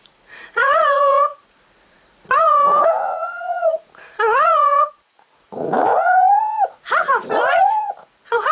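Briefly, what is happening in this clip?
Maltese dog 'singing': a string of about a dozen howling calls, each bending and rising in pitch, with short pauses between them.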